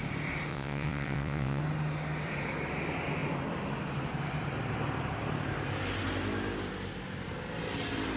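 Jet engines of an Airbus A320 at takeoff thrust as it lifts off and climbs away: steady, loud jet noise with a low hum, changing in tone about six seconds in.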